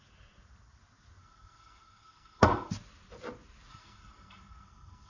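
Steel milling cutters being handled: one sharp knock about two and a half seconds in, then a few lighter clunks, with soft rubbing of hands on the cutter in between.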